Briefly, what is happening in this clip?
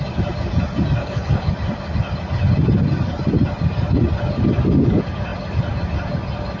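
A CSX SD70ACU diesel-electric locomotive, with an EMD two-stroke diesel, running with a deep steady rumble as it moves slowly past.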